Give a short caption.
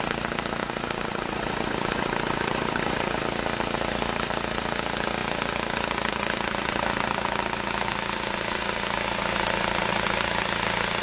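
Eurocopter EC135 medical helicopter flying low overhead as it comes in to land, its rotors and turbine engines making a steady, continuous noise.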